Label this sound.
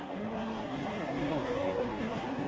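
motorboat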